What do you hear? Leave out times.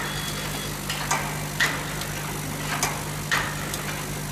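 Cellophane overwrapping machine running.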